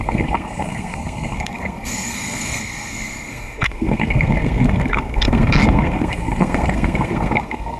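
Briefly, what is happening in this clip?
Scuba diver breathing through a regulator, heard through an underwater camera housing.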